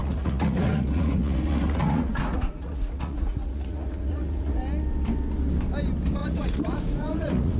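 Steady low rumble of a tracked excavator's diesel engine, with crackling and rustling of rubbish in the first three seconds. From about five seconds on come short, quick high-pitched calls.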